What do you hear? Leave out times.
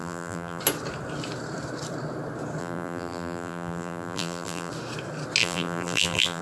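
A dog collar being handled.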